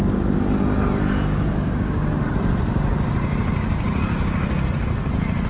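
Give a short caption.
Car driving on city roads: a steady low rumble of road and wind noise.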